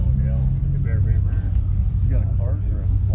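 Voices of people talking in the background over a steady low rumble.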